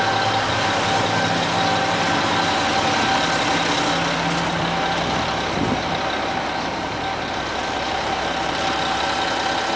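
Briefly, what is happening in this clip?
Steady mechanical drone with a few held tones over a rushing background noise, like an engine idling.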